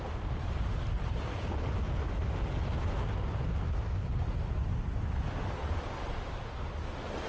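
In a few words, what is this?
waves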